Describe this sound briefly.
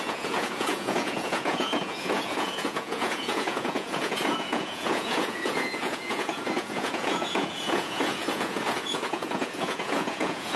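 Freight train of covered hopper cars rolling past close by: a steady clatter of steel wheels over the rails, with short high-pitched wheel squeals now and then.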